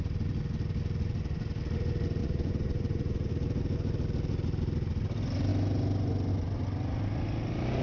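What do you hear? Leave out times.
Quad ATV engine idling.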